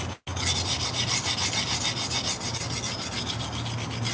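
Steel knife blade stroked back and forth by hand on an extremely coarse sharpening stone, a rasping scrape of about four strokes a second. The stone is grinding away metal to rebuild a rounded-over tip. A momentary dropout in the audio comes about half a second in.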